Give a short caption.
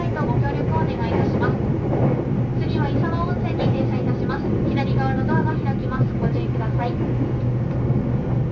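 Cabin noise inside a running E353-series limited express electric train: a steady low rumble from the wheels on the rails and the running gear, with people's voices over it.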